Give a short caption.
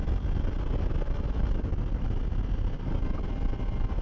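Kawasaki Ninja sport bike's engine running at cruising speed, heard under heavy wind rush on the helmet-mounted microphone.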